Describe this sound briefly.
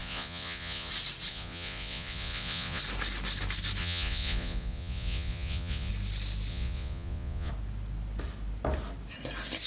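Close-up rubbing and scrubbing on the microphone, swelling and fading in slow waves, as in an ASMR shampoo and head massage, with a couple of soft knocks.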